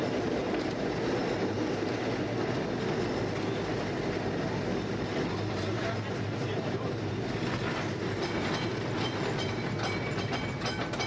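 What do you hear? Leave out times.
Interurban tram railcar running along the track, heard from the driver's cab: a steady rumble and rattle of wheels on rails.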